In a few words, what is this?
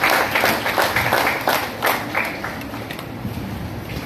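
applause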